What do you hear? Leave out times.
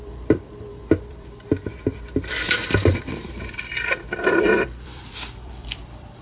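Handling noise: a run of light taps and clicks, the phone knocking against the plastic enclosure.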